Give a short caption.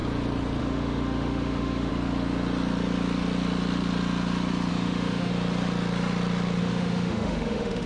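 Poulan Pro snowblower engine running steadily, its note shifting now and then as the machine is pushed into heavy snow.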